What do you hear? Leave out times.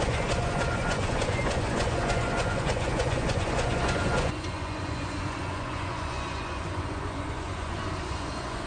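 Heavy dump truck's diesel engine running with a steady low rumble, its pitch rising and falling as it works.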